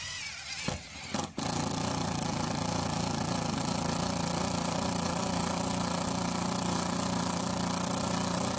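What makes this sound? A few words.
power tool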